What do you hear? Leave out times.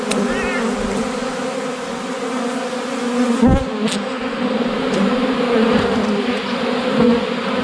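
A swarm of honey bees buzzing in a steady drone as they are brushed into a hive box.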